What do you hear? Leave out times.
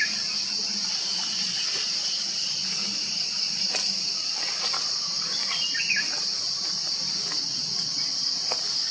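Steady, high-pitched drone of an insect chorus.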